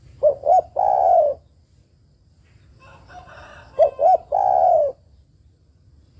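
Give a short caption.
Spotted dove (tekukur) cooing, a female's call to a male.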